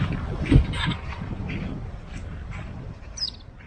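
Strong wind buffeting the microphone in gusts, with one hard thump about three-quarters of a second in, easing off toward the end. Short bird chirps sound over it, including a quick high call near the end.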